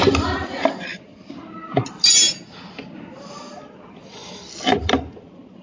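Small metal parts and tools clinking and clicking against each other and the bench while an inline diesel injection pump is being reassembled, with a short bright hiss just after one and a half seconds in.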